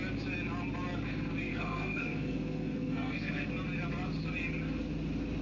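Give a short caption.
Wright R-3350 radial piston engines and propellers of a Lockheed Super Constellation running with a steady drone on approach, heard from inside the aircraft. Indistinct voices run over the engine noise.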